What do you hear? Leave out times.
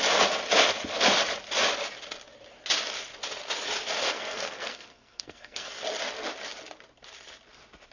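Metal candle tins clinking and being set down on a desk a few times.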